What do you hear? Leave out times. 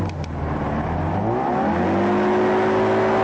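Hovercraft engine running.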